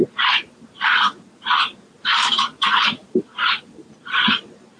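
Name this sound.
slicker brush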